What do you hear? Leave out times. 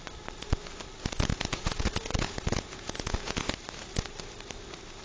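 Hiss and crackling static, the noise of an analog FPV video feed, under a faint hum that wavers slightly in pitch.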